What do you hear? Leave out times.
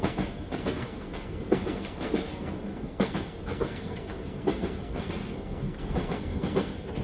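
Russian passenger train carriage in motion, heard from inside: wheels clattering over the rail joints, giving repeated clicks and knocks over a steady low rumble.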